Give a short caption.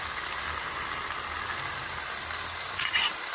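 Burgers, sausages, pork and onions sizzling steadily on a hot flat-top barbecue griddle.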